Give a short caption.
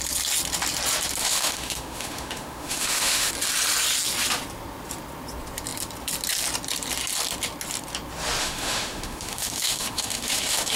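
Trading card pack wrappers being torn open and crinkled, in short scattered bursts of tearing and rustling.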